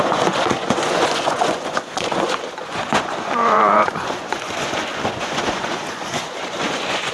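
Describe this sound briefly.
Bubble wrap and a plastic bag crinkling and rustling as they are torn open by hand, with a few sharp snaps.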